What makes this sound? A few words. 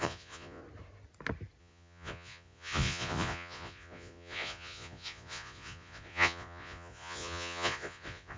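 plastic packet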